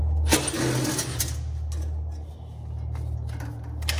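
Clatter and scraping of hands and tools on metal and copper tubing under a reach-in refrigerator's condensing unit, loudest about a second in, with a sharp knock near the end, over a steady low hum.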